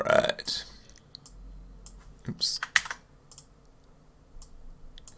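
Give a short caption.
Computer keyboard typing: scattered keystrokes and clicks in a few short clusters.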